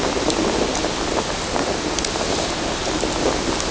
Warm and windy day, sitting by a campfire. Zoom H5, default X/Y module.